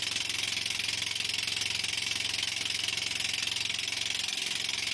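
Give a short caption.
Towing motorboat's engine running steadily at speed, mixed with the rush of wind and water.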